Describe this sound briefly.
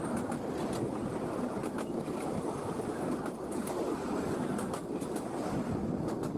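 Narrow-gauge passenger train rolling over a steel truss bridge: a steady rumble of wheels on rails, with scattered sharp clacks as the wheels cross rail joints.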